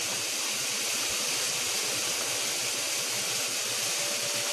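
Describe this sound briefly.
Garden hose spray nozzle hissing steadily as its jet of water hits the water in a plastic kiddie pool.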